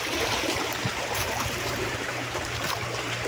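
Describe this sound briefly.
Shallow stream water trickling and splashing as electrofishing probes are swept through it, with a few short splashy clicks over a steady low hum.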